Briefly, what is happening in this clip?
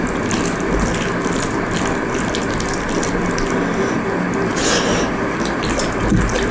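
A hand squishing and mixing pakhala bhaat, cooked rice soaked in water, in a glass bowl. Many small wet clicks and sloshes of water among the rice, with a few louder knocks, over a steady background hum.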